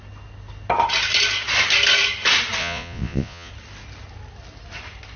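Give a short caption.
Metal parts of a hand-push seed planter clinking and rattling as it is handled, in several bursts of clicks.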